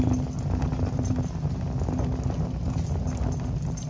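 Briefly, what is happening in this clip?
Shopping cart rolling along a store floor, its wheels rattling continuously.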